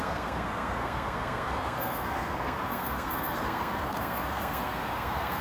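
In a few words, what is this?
train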